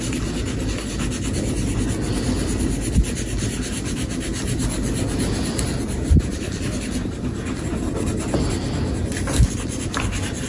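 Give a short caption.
Wax crayons rubbing on drawing paper as two people color in a sky with back-and-forth strokes, a soft steady scratching.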